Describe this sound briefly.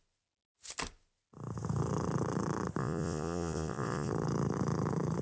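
Two short clicks.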